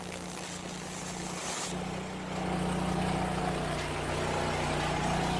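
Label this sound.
welding arc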